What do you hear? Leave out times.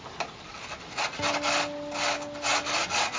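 A peeled raw potato grated by hand on a plastic grater.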